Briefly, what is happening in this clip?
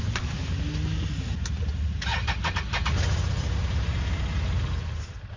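Can-Am Commander side-by-side's Rotax V-twin engine being started.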